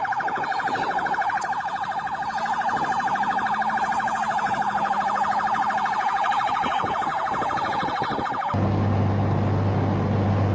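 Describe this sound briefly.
A loud, continuous siren-like alarm tone that holds a nearly steady pitch with a slight waver and a fast pulse.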